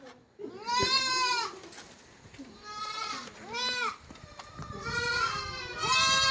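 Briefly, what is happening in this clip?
A pen of young goat kids bleating, many calls overlapping, each a wavering cry.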